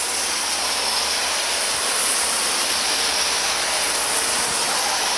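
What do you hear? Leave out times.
Heavy rain pouring down, a steady hiss in several clips cut together, some louder and some softer. A low rumble sits under the quieter middle clips.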